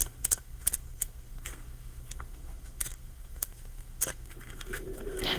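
Pages of a small paper guidebook being leafed through by hand: a scatter of light, sharp paper ticks and rustles as the leaves are turned.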